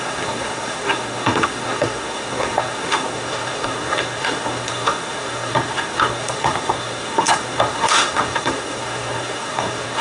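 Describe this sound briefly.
Irregular small plastic clicks and pops as a screwdriver and fingertip pry the snap-fit roof off a Walthers auto rack model car, the clips popping loose one by one.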